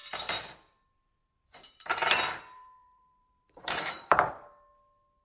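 Silverware clattering on a plate in three short bursts about two seconds apart. Each burst is a quick run of clinks that leaves a brief ringing tone.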